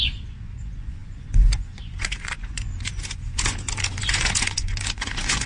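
Hands rummaging in a plastic bag of Lego bricks: crinkling plastic and small bricks clicking against each other, starting with a thump about one and a half seconds in and running densely to the end. A single short high chirp sounds near the start.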